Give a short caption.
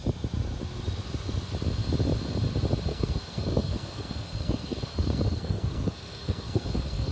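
Electric air blower inflating an inflatable deck, running steadily with a hum and a high whine.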